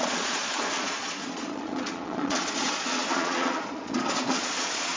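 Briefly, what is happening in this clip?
Small corn sheller machine running and stripping kernels from the cobs: a motor running under dense rattling and crunching of kernels, easing briefly a few times.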